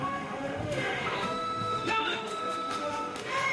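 Voices calling out over a general hubbub of crowd chatter in a large sports hall, from spectators and coaches around a karate bout.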